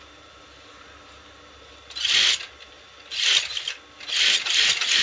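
Three rough rasping strokes on cloth as fabric is worked for cutting, the last one longer, about a second.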